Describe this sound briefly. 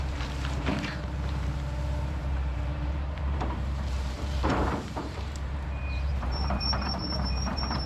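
Kobelco SK210 excavator's diesel engine running steadily under work, with scattered clunks from the machine.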